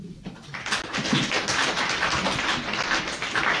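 Audience applauding lightly, beginning about a second in, right after a poem reading ends.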